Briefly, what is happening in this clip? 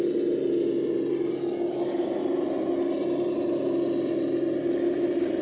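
Traxxas TRX-4 RC rock crawler's electric motor and geared drivetrain whining steadily as the truck creeps over logs and boulders.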